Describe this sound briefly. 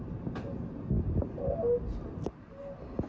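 Tobu 10050 series electric train pulling out of a station and gathering speed, heard from inside the cab: a steady rumble of running gear.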